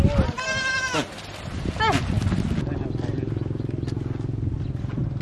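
Goats in a passing herd bleating: two short calls, the first arching up and down and the second falling, with a brief low rumble just before them. A steady low hum runs through the second half.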